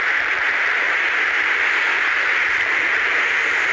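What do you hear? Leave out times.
Loud, steady radio-style static hiss, like a detuned radio, playing from a livestream's audio.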